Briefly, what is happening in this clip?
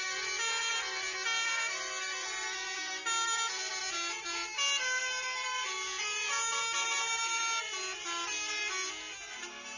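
Tour bus's basuri telolet horn playing a tune.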